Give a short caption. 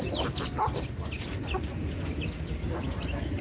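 A flock of chickens feeding: hens clucking and chicks peeping in many short high chirps, with scattered sharp taps of beaks pecking grain off concrete.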